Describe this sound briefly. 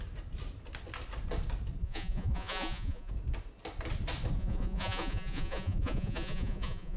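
Hand tools clicking and knocking in an aircraft engine compartment.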